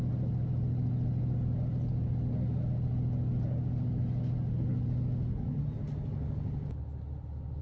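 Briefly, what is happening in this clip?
Resort Shirakami train's diesel engine running under the cabin floor.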